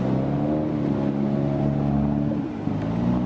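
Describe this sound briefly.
Engine running steadily under way, its pitch dipping and recovering a few times with throttle changes.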